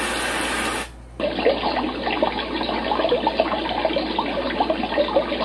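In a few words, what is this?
white noise machine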